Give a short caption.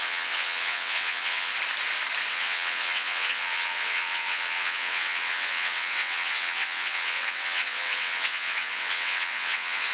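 A large congregation applauding steadily.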